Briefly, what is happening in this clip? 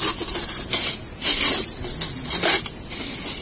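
Metal dishes and cooking utensils being handled.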